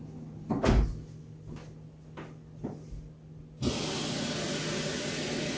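A kitchen tap runs in a steady rush for about two seconds and shuts off abruptly, after a knock about half a second in and a few faint small knocks.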